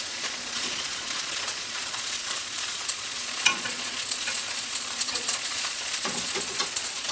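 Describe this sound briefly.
Potato-starch-coated tofu pieces sizzling steadily as they pan-fry in a frying pan, with a few sharp taps of wooden chopsticks against the pan as the pieces are turned.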